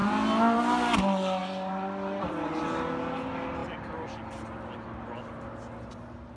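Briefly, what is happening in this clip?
Sports car engines accelerating past one after another, with rising revs and upshifts.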